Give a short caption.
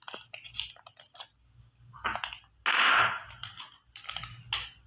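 Irregular rustling and scraping handling noises as the topped sandwiches on the baking tray are handled and moved, over a faint steady low hum.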